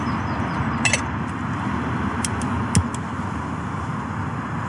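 Light metallic clinks of a titanium pot lid being handled and set on the pot: one about a second in, then a quick cluster of ticks around three seconds in. Under them is a steady rushing noise of motorway traffic.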